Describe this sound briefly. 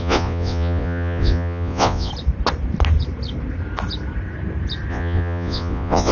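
Mallards preening close by: irregular sharp clicks and rustles of their bills working through their feathers.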